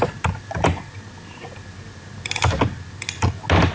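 Computer keyboard keys clicking as someone types, in two short runs of keystrokes with a brief pause between them.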